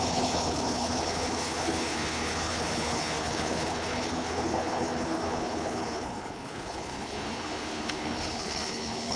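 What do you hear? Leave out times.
Homemade boat's 25cc two-stroke string-trimmer engine running at high revs, its pitch and loudness rising and falling as the boat runs across the water, dipping a few times. The builder feels the engine still needs more RPM.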